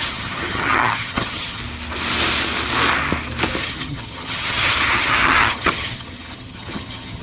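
A foam-soaked sponge squeezed and wrung by hand in a tub of soapy water: squelching with crackling, fizzing suds, in three swells a couple of seconds apart.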